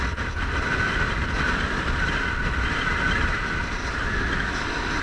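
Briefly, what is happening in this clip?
Strong wind buffeting the camera microphone: a loud, uneven low rumble with a steady higher hiss over it.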